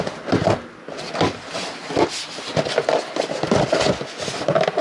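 Cardboard trading-card blaster boxes handled and set on a table: a string of light, irregular knocks and taps of cardboard.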